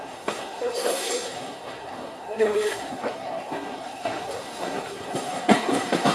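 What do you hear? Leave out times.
JR West 223 series electric multiple unit running slowly over depot pointwork.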